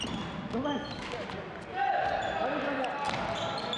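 Badminton rally on a wooden indoor court: sharp cracks of rackets striking the shuttlecock several times, with sneakers squeaking on the floor.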